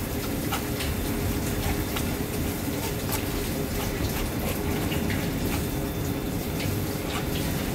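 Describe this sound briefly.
Metal spoon pressing and scraping soft steamed pumpkin through a fine wire-mesh sieve, giving light scrapes and scattered small clicks over a steady low background hum.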